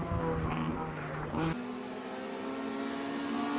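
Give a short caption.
Rally car engines at high revs, their pitch stepping up and down with gear changes and lifts, with tyre squeal.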